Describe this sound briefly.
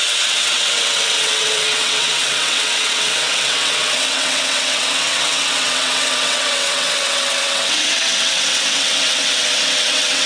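Angle grinder grinding a steel blade segment, running steadily with its pitch wavering under load.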